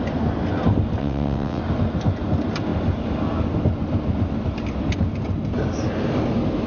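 Steady rumble of a car moving along a road, heard from inside the cabin: tyre and engine noise, with a few scattered light ticks.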